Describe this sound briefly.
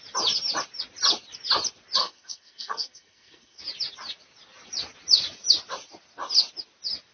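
Red junglefowl clucking and calling.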